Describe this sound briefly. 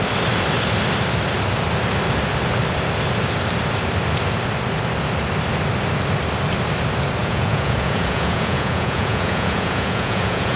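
Heavy, wind-driven rain pouring down in a severe thunderstorm: a steady, dense hiss of rain on surfaces.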